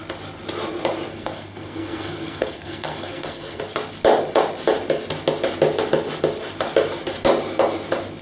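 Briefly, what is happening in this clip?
Wet shave at a bathroom sink: hands and water splashing.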